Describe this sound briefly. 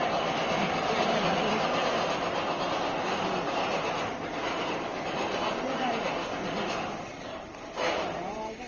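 Gantry crane running on its rails while carrying a bundle of concrete railway sleepers: a loud, steady clatter and running noise of wheels and drive.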